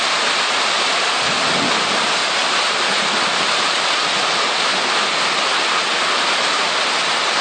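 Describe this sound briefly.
Heavy hail and rain pelting down on the pavement in a loud, dense, steady hiss, mixed with the rush of runoff along the gutter.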